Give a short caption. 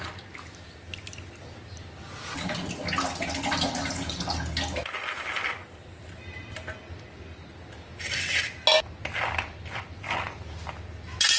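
Soaked dried peas being washed by hand in a steel bowl: water pouring and splashing, with peas and steel dishes clinking and rattling on and off.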